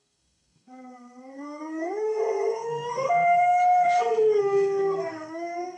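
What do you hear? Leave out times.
A dog howling in long drawn-out howls.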